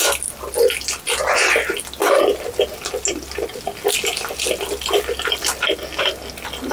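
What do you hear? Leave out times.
Wet chewing, sucking and smacking as soft, sticky meat and skin are gnawed off a roasted pork knuckle (Schweinshaxe) bone: a dense, uneven run of short clicky mouth sounds.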